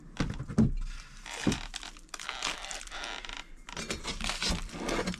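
Glass wine bottles being handled in a slatted wooden rack: a few sharp knocks of glass on wood, the loudest about half a second in, with scraping and rustling between them.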